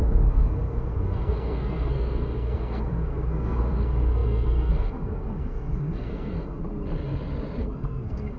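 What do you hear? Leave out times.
Car cabin noise while driving: a steady low engine and tyre rumble, heard from inside the car.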